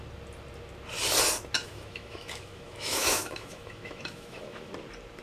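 A person slurping instant ramen noodles, two long slurps about two seconds apart, with quiet chewing in between.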